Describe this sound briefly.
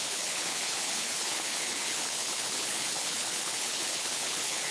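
Steady wind rushing through the forest trees, an even hiss of moving leaves with no pauses.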